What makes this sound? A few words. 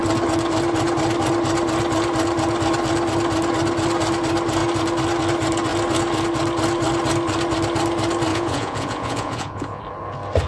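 sewing machine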